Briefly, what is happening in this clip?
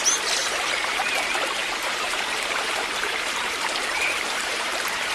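Steady running water like a flowing stream, an even rushing with a few faint high chirps over it.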